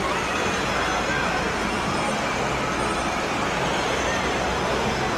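Street traffic at an intersection: cars driving past in a steady wash of road noise, with people's voices faintly mixed in.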